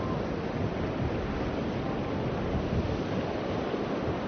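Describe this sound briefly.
Sea surf breaking and washing over a pebble shore in a steady rush, with wind buffeting the microphone.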